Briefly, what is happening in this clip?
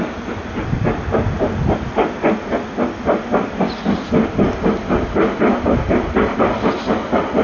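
Steam locomotive approaching, its chimney exhaust beating in a fast, even rhythm that grows steadily louder as it nears.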